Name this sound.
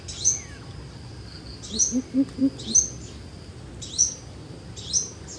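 coucal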